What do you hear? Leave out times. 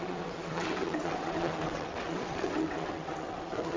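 Plastic bottles rattling and crinkling, with a steady machine hum underneath.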